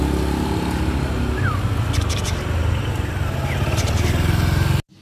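Street traffic with motor vehicles, likely including motorbikes, running steadily with a deep engine hum. It stops abruptly near the end.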